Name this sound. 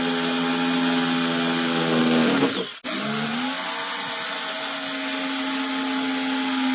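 jigsaw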